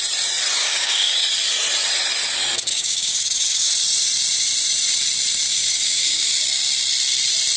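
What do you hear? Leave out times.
Snake hissing.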